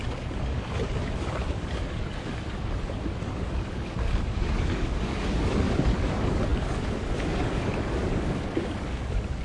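Small waves washing and splashing against the rocks of a jetty, swelling louder about halfway through, with wind rumbling on the microphone.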